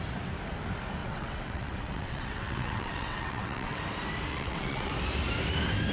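Boeing 747-400 freighter's four jet engines running with a steady rumble. From about halfway through, a high whine rises in pitch and the sound grows louder as thrust is added.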